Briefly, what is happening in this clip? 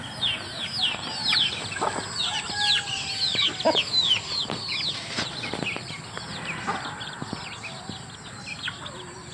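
Chicks peeping nonstop in quick, short, falling peeps, with a hen's low drawn-out clucks now and then underneath.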